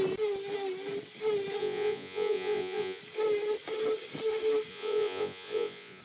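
Angle grinder with a sanding disc working along a wooden strip: a steady high motor whine that dips briefly every second or so as the disc is pressed and moved along the wood, over the hiss of the abrasive on the wood.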